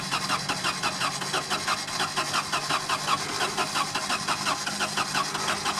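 Starter motor cranking the stuck off-roader's engine over and over in a fast even rhythm, about seven strokes a second, without the engine catching. A steady low engine hum runs underneath.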